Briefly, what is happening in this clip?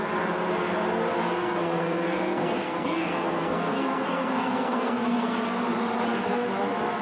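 Several four-cylinder dirt-track stock cars racing together, their engines running hard with overlapping notes that rise and fall as they work around the oval.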